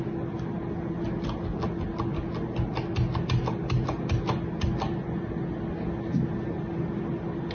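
Computer keyboard being typed on: a run of light, quick clicks, about five a second, for a few seconds, over a steady low hum. A single sharper click comes about six seconds in.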